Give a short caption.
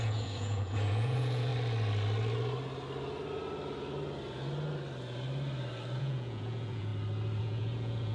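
Off-road trial truck engine working hard, its pitch rising and falling with the throttle, with a high whine climbing steadily in pitch.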